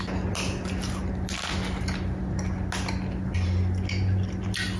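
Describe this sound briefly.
A person chewing a pineapple-ring gummy candy: faint, irregular clicks and smacks of the mouth.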